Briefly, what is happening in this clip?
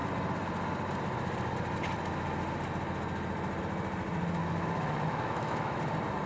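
Detroit Diesel Series 60 engine of a 2002 MCI D4000 coach with Allison automatic transmission, heard from inside the cabin near the back as the bus drives.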